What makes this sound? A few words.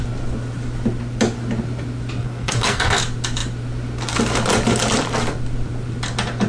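nuts and bolts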